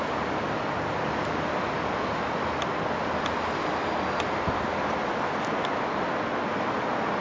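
MRT Pink Line monorail train, a rubber-tyred Alstom Innovia Monorail 300, passing at a distance: a steady rush of noise, with a faint high whine that comes in about a second in and fades a few seconds later. Wind on the microphone runs under it.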